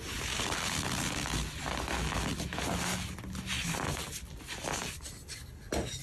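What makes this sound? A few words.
chalk crushing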